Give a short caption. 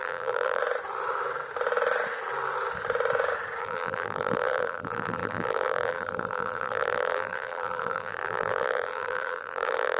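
A dense chorus of many frogs croaking at once.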